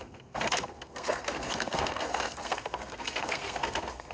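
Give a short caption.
Brown paper shopping bags rustling and crinkling as they are opened, filled and handled, in a run of short, irregular crackly bursts.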